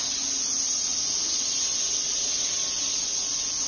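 Floor grinding-polishing machine running steadily, its pad working a wet floor.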